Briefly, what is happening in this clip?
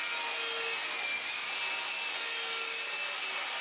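High-speed rotary carving tool running a burr against wood, grinding out feather detail. It gives a steady high whine over a hiss of abraded wood, with the pitch wavering slightly as the burr bites and eases.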